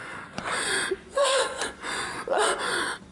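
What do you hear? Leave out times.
A man gasping and groaning in pain and fear.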